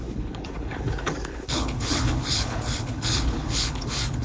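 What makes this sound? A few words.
spray bottle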